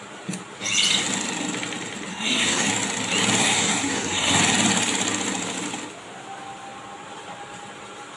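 Sewing machine running as it stitches a hem in fabric. It starts about a second in, after a single click, speeds up and gets louder, then stops about six seconds in.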